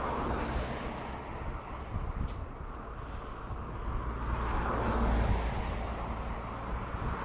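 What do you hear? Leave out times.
Cars passing on the road alongside a moving bicycle, several rushing swells that rise and fade, over wind rumble on the action camera's microphone.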